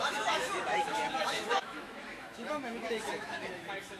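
Several people talking over one another. The sound breaks off abruptly about two seconds in to quieter background chatter.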